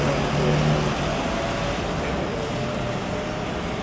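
Mercedes-Benz Citaro city bus engine running as the bus pulls away from the stop: a steady low hum, loudest about a second in, over general traffic noise.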